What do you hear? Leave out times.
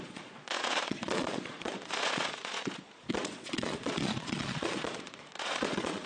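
Fireworks display.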